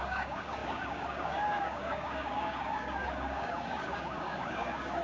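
Emergency vehicle siren sounding with a fast rising and falling pitch, over the shouting and babble of a large crowd.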